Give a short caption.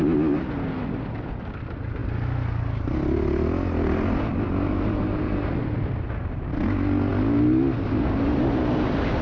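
Honda CRF450 motocross bike's single-cylinder four-stroke engine, heard onboard, revving up hard and easing off repeatedly as it is ridden.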